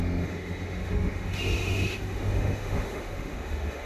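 Car interior while driving: a steady low rumble of engine and road noise. About one and a half seconds in comes a brief horn toot lasting under a second.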